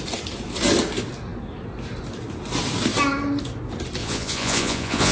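Paper and clear plastic sheeting rustling and crinkling in short bursts as the paperwork is pulled off the lid of a styrofoam box, louder near the end. A brief pitched squeak about three seconds in.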